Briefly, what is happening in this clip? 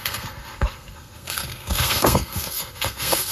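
Folded paper poster being opened out by hand: faint, scattered paper rustles and crackles, with a few sharper crinkles along the way.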